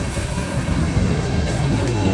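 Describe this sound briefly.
CSX freight train's hopper and tank cars rolling past, a continuous low rumble of steel wheels on the rails.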